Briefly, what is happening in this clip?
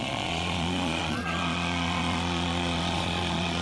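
Chevrolet El Camino's engine revving hard through a burnout, rear tyres spinning.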